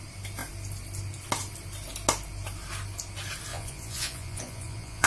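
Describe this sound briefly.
Irregular, faint clicks and soft taps of a spatula against a metal bowl and the pot as moist cooked lamb pieces are scraped out and dropped onto rice, over a steady low hum.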